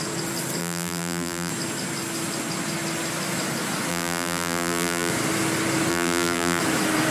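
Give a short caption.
Forest ambience: insects keep up a steady, rapidly pulsing high trill over a low engine hum.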